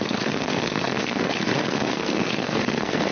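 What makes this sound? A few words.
rain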